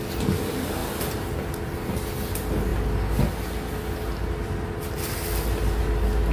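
Steady low mechanical hum with a deep rumble that swells about two and a half seconds in and again near the end, with a few faint knocks.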